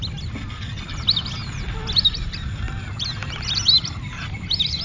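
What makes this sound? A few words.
bird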